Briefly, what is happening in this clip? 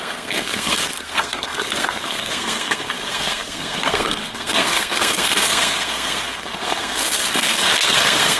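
Plastic wrapping and tent fabric rustling and crinkling as a folded tent is unstrapped and unrolled, with scattered clicks and knocks of straps and handling.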